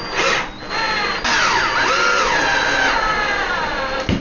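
Cordless drill running into a plywood panel: a short pull of the trigger, then a longer run of about two and a half seconds whose motor whine dips and rises in pitch as the load changes. A sharp click near the end.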